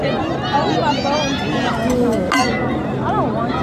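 Several people talking in the background, with one sharp click or knock about two and a half seconds in, the loudest sound.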